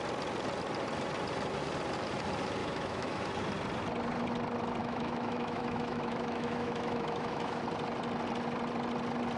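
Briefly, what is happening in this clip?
Vintage tractor engines running steadily under load while pulling ploughs through the soil.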